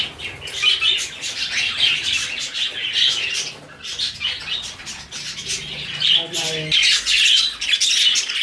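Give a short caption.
A flock of budgerigars chattering, a dense, continuous mix of quick high chirps and warbles.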